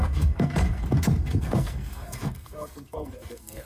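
A horse's hooves knocking as it is brought off a horse trailer: a run of loud, sharp strikes in the first two seconds, fading after.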